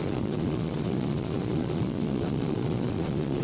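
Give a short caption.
Steady low roar of cabin noise inside a Boeing 777-300 airliner in cruise: engine and airflow noise heard from a passenger seat.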